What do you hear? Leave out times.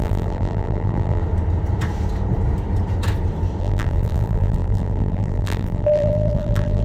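Tyne and Wear Metro train running on the rails, heard from on board: a steady low rumble with occasional short clicks from the wheels on the track.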